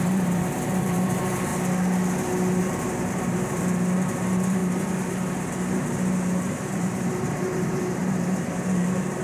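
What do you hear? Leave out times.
Sawdust grinding machines and their cyclone blowers running steadily, a loud constant mechanical hum with a strong low drone.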